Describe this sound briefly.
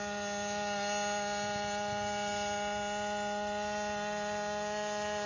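Hybrid quadcopter hovering, its onboard combustion-engine generator and propellers making a steady hum at one unchanging pitch.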